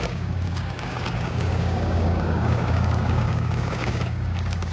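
An engine running with a steady low hum, growing louder for a couple of seconds in the middle, like a vehicle passing close by.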